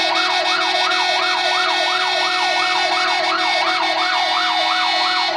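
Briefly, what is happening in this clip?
Fire engine sirens sounding together and switching patterns. A fast yelp opens.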